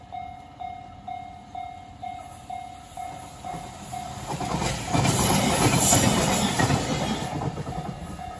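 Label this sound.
level crossing bell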